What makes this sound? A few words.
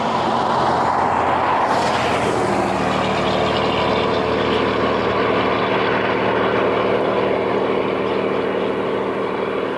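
vehicle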